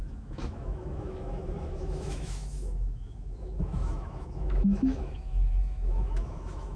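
Low rumble inside a Tesla's cabin as the car creeps into a parking space under its self-parking mode, with a few faint clicks and a short, low two-note hum about four and a half seconds in.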